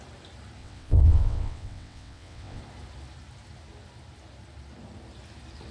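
Oil sizzling steadily as maida bondas deep-fry in a kadai, with a single loud, dull thump about a second in.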